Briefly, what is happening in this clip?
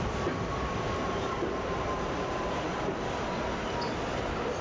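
R68 subway car running through the tunnel, heard from inside the car: a loud, steady rumble of wheels and running gear.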